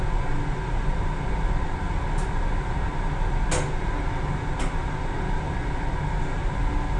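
Toshiba Elemate Celebram VF passenger elevator car travelling down one floor, heard from inside the car: a steady low rumble with a faint high hum, and a few sharp clicks, the loudest about halfway.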